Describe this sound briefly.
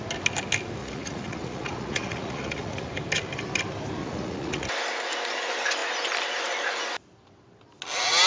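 Oscillating multi-tool running unloaded with a blade fitted.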